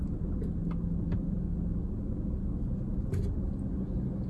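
Steady low vehicle rumble heard inside a car's cabin, with a few faint ticks and one sharp click a little over three seconds in.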